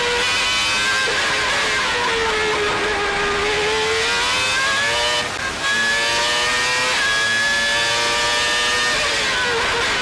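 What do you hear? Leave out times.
McLaren's Mercedes V10 Formula One engine at racing speed, heard onboard.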